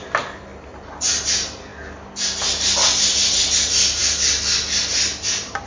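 Sandwich pieces rustling and scraping as they are pulled apart by hand and set on a plate: a few short scrapes, then a longer stretch of rustling near the middle.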